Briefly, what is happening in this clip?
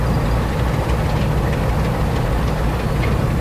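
Two NSW 48 class diesel-electric locomotives with six-cylinder Alco engines running at low throttle as they move off slowly, giving a steady low engine hum.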